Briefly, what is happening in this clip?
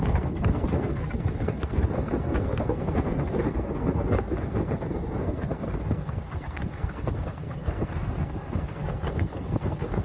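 Wind buffeting the microphone on a moving motorboat, over the steady low drone of the boat's engine and water rushing past the hull.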